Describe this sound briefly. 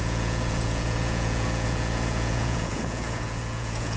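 Tarpan 239D's Perkins diesel engine running steadily under way, heard from inside the cab, with a steady low drone.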